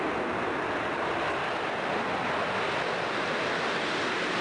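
Concorde's four Rolls-Royce Olympus turbojets at takeoff power with reheat, a loud, steady rush of jet noise as the airliner takes off.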